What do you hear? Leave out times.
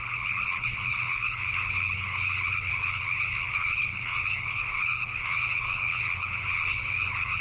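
A chorus of Pacific tree frogs (Pacific chorus frogs) calling at night. Many overlapping calls blend into one continuous, unbroken din.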